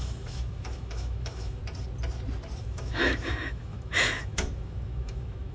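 A few soft taps and scuffs of a cat's paw against window glass, with faint ticks between them.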